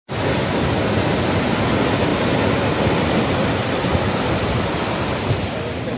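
Ocean surf washing over a sandy beach: a steady rushing of water that cuts in suddenly a moment after the start.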